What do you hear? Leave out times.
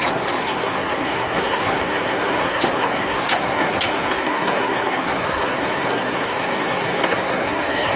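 Sailboat's inboard engine running steadily at low speed while the boat motors slowly, with several sharp clicks scattered through.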